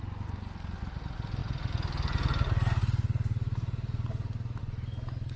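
A motorcycle approaching and passing close by, loudest about two seconds in and then fading, over a steady low pulsing engine drone.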